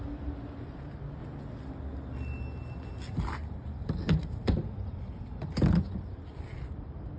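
A few sharp knocks and clicks, the loudest two close together near the middle, over a low steady rumble.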